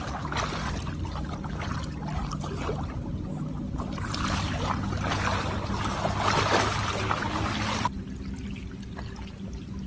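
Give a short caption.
Small waves lapping and splashing against a lakeshore, swelling and fading unevenly, with a faint steady low hum underneath.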